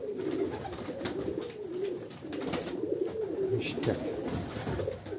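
Several domestic pigeons cooing at once, a continuous overlapping warble, with a few short sharp clicks scattered through it.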